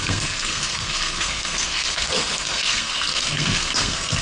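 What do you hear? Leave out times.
Pieces of meat sizzling on a hot tabletop grill pan, a steady frying hiss with frequent small crackling pops.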